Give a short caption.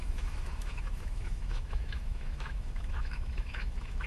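People chewing fried chicken sandwich and nuggets with their mouths close to the microphone, with small wet clicks and crackles throughout.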